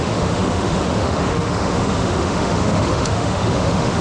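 Steady rush of river water, with a faint click about three seconds in.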